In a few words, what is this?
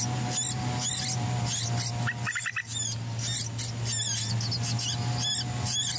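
nestlings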